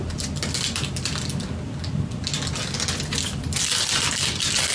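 Clear acrylic stamp block being cleaned on a stamp-cleaning pad: light clicks and rubbing, then a louder burst of rustling, crinkling noise about four seconds in.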